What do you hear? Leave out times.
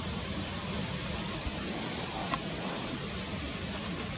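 Steady wind noise rushing over the microphone outdoors, with a couple of faint ticks.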